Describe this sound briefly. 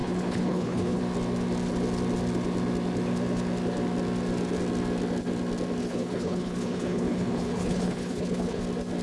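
Steady hum of an aquarium air pump with the soft bubbling of the box filter it drives.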